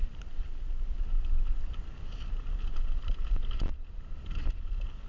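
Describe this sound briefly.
Mountain bike riding fast down a dirt forest singletrack: heavy wind rumble on the microphone over tyre noise, with several sharp knocks and rattles from the bike over bumps.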